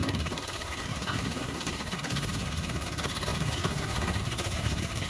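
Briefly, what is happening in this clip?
John Deere 5045 tractor's diesel engine running steadily under load, driving a PTO-powered banana stem shredder that chops through banana stalks with a dense rattling din and a few irregular thuds.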